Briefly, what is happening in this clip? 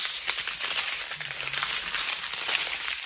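Plastic packaging crinkling and rustling as small bags of diamond painting drills are handled, with faint scattered ticks.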